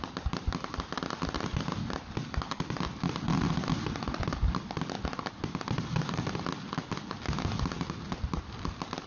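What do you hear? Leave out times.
Aerial fireworks display: a continuous barrage of shell bursts and crackling.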